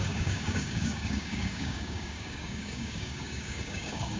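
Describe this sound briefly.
A long rake of LHB passenger coaches passing close by at speed: a steady rumble and hiss of wheels on rail with a clickety-clack as the bogies cross rail joints.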